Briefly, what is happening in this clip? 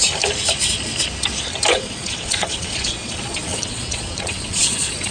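A radio-controlled model Unimog and its trailer crawling over loose dirt and pebbles: scattered crackles and crunches of the tyres on the soil, over a faint low drive hum.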